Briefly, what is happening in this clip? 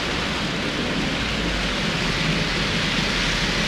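N-scale model freight train running past: a steady rattling hiss of small metal wheels on the track.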